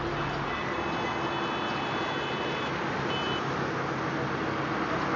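Road traffic: a steady wash of noise from passing cars and motor scooters. A high, thin tone sounds for about two seconds starting half a second in, and again briefly around the middle.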